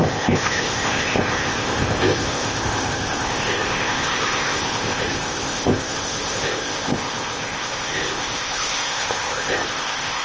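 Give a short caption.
A steam train running with a dense rumble and several sharp knocks and clanks.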